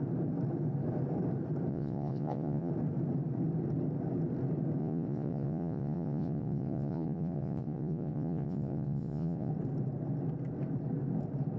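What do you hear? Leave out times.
Steady low rumble of a road bicycle climbing in a pack of racers, heard through a bike-mounted camera: tyre, drivetrain and wind noise.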